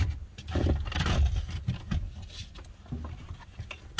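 Several sharp knocks and clatters, the loudest about a second in, over a low rumble, growing sparser near the end.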